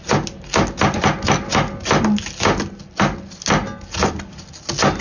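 Kitchen knife shredding long green onions into thin strips, each stroke ending in a sharp tap of the blade on the cutting mat, about two to three cuts a second in a steady rhythm.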